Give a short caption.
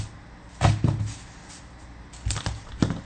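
Trading cards in hard plastic holders being handled and set down on a desk: about half a dozen short plastic clicks and knocks.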